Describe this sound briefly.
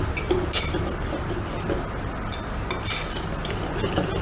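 Wire whisk beating thick chocolate cake batter in a glass bowl, mixing out the lumps.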